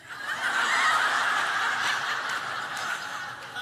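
A large audience laughing together, swelling within the first second and slowly dying away.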